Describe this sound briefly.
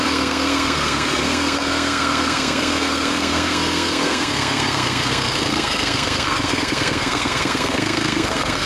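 Husqvarna TC450 four-stroke single-cylinder dirt bike engine running while ridden along a trail, its revs rising and falling with the throttle.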